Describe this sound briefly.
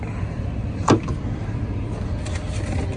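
Footsteps crunching in snow over a steady low hum.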